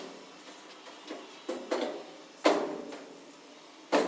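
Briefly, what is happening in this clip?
Hammer blows on a tool set against the door of a steel safety locker in a forced-entry attempt. There are about six or seven sharp metallic strikes at uneven spacing, each with a brief ring from the sheet-steel box.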